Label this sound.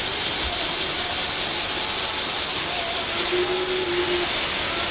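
toy motor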